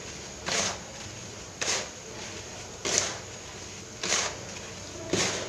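Hands rubbing oiled, sugared semolina between the palms in a bowl: a short gritty rustle about once a second, six strokes in all.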